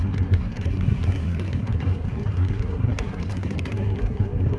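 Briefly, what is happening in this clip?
Steady in-car rumble of a car driving on a wet road, with tyre noise on the wet tarmac and rain on the roof and windscreen.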